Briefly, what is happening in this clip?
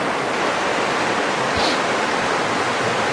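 Steady rush of river water running over shallow rapids.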